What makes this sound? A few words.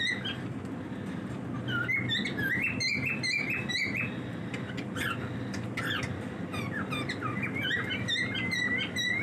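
cockatiel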